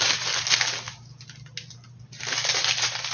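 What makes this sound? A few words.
plastic bags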